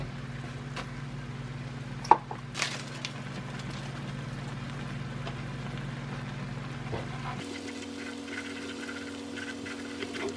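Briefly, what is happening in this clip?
Skim milk heating with onions and crab sticks in a frying pan, a steady low sizzle, while a wooden spoon stirs and scrapes through the sauce, with small clicks and one sharp knock against the pan.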